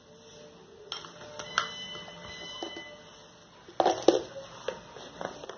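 Bowls clinking and knocking on a glass tabletop as they are handled and set down. A few light clicks come first, then a louder cluster of clinks about four seconds in.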